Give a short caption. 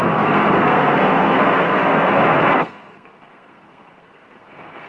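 A loud, steady rushing noise that starts and stops abruptly.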